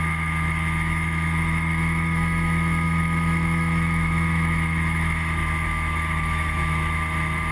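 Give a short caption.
Flexwing microlight trike's engine and propeller droning steadily in level cruise, heard from the pilot's seat, its pitch holding even throughout.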